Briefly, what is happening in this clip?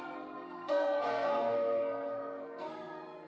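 Full swinging peal of a ring of five hand-rung church bells tuned in B-flat, cast by Felice Bizzozero in 1859, the bells swinging full circle on their wheels.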